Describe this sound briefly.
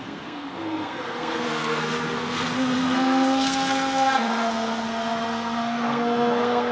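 Ferrari F1-75 Formula 1 car with a 1.6-litre turbocharged V6 hybrid engine, approaching and passing at full throttle.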